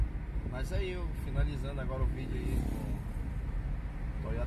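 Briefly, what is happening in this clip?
Steady low road and tyre rumble inside a Toyota Prius's cabin while it cruises at about 65 km/h, with indistinct voices over it.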